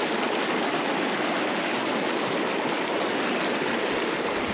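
Small high-gradient stream's water rushing steadily, an even, unbroken rush.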